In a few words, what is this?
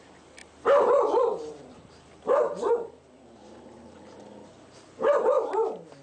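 dog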